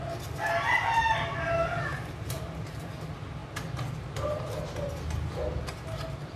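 A drawn-out background call, beginning about half a second in and lasting about a second and a half, over a steady low hum. Light clicks come from the paper being creased and handled.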